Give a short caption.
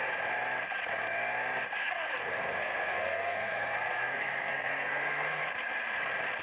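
Onboard sound of a WLtoys 104001 1/10 electric RC buggy driving: its brushless motor whines up and down in pitch with the throttle over a steady high whine and a rushing noise of the tyres on the pavement.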